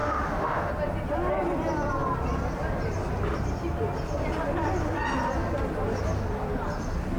Soundscapes > Urban
003A 091112 0826 SP Resort swimming pool before dinner
Resort swimming-pool atmosphere before dinner. This recording has been made in a resort located in benalmadena Costa (Andalusia, Spain), at the end of a hot and sunny holiday afternoon. One can hear voices of adults and children enjoying their vacation, as well as sounds from the swimming-pool (water, splash) and from the terrace of the small restaurant located just near the pool. Some birds (sparrows, seagulls) can be heard in the background. Recorded in June 2025 with a Yamaha pocketrak c24. Fade in/out applied in Audacity. Please note that this audio file has been kindly recorded by Dominique LUCE, who is a photographer.